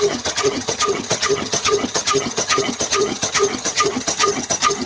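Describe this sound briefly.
Old 22 hp Ruston Hornsby-type stationary diesel engine running steadily under load, driving a flour mill.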